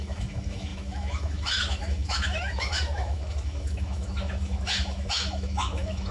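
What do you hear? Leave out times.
A dog barking in short, separate barks.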